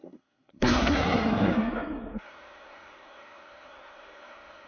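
A rifle shot about half a second in, its blast and echo rolling on for about a second and a half before cutting off suddenly. A steady hiss follows.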